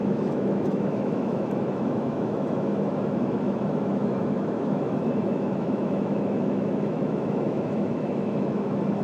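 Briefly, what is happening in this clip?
Steady cabin noise inside a Bombardier CRJ-200 regional jet in flight: rushing air and the drone of its two rear-mounted GE CF34 turbofans, with a steady low hum under it.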